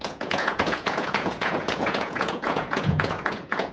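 Audience applause: many hands clapping at once.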